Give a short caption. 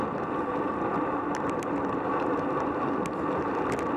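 Road bicycle ridden at about 18 to 25 mph in a pack, heard from a camera mounted on the bike: a steady rush of wind and tyre noise on asphalt, with a few sharp clicks scattered through it.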